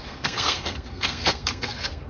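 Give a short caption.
Paper towel wiping water off a copper etching plate, heard as a series of short scuffing, rubbing strokes.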